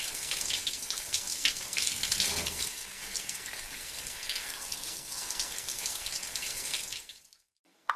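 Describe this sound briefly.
Shower running from a wall-mounted mixer tap.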